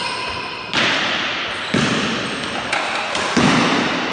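Badminton rackets striking a shuttlecock during a doubles rally: four sharp hits about a second apart, each echoing around a large hall.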